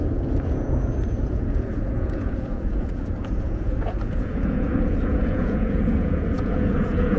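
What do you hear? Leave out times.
Jet airliner passing low overhead.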